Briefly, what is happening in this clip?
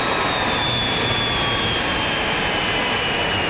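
Boeing 737 jet engines spooling down after shutdown.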